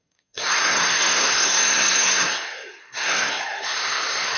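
Dyson V6 cordless stick vacuum switched on suddenly, running with a steady rush of air and a high motor whine, then switched off and spinning down with a falling whine. It is switched on again with a rising whine and runs on a little quieter.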